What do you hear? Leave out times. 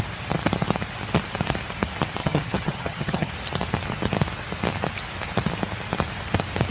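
Heavy rain falling steadily on leaves and the forest floor, a dense patter of drops.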